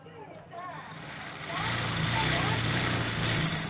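Sewing machine running fast for about two seconds in the middle, stitching freehand embroidery through hooped fabric, then stopping just before the end.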